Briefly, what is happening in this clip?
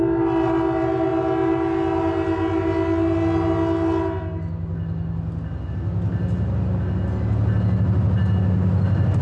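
EMD SW900 switcher locomotive blowing its horn in the long, long, short, long pattern of a grade-crossing warning, over the steady rumble of its diesel engine.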